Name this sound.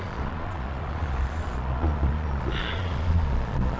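ambient noise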